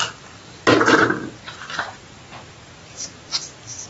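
Glue tape runner rolled along thin paper in two short strokes, the second starting sharply about half a second in, followed by a few faint clicks as paper is handled.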